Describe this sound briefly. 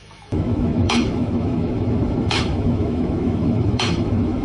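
A few sharp knocks over steady low background noise.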